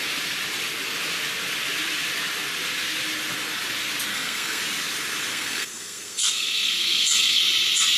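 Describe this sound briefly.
Steady hiss with faint drifting tones.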